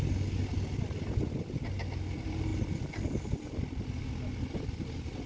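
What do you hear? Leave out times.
JCB telehandler's diesel engine running steadily as its boom lifts a hanging length of conveyor belt, a low hum with a few faint knocks.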